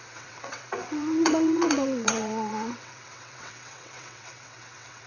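A metal spoon stirs and scrapes flaked tuna in a stainless steel frying pan over a faint sizzle, with a few sharp clicks of spoon on pan. About half a second in, a voice hums a few held notes that step down in pitch for about two seconds.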